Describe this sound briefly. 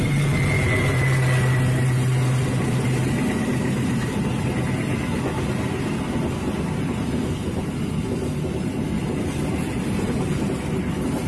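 Diesel locomotive hauling a passenger train approaches and passes.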